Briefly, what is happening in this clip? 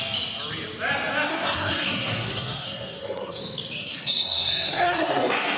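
Basketball game sounds in a reverberant gym: sneakers squeaking sharply on the hardwood court, the ball bouncing, and players calling and shouting to each other.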